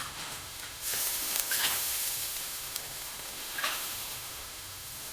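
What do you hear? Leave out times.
Napa cabbage sizzling in a large iron wok as a metal ladle stirs it, with a few sharp clicks and scrapes of the ladle against the pan.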